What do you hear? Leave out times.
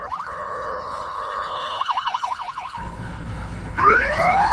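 Sirens of several emergency vehicles sounding together: overlapping wails rising and falling in pitch.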